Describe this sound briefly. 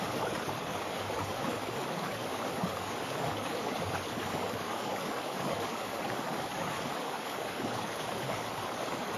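Mountain stream rushing over rocks, a steady rush of water.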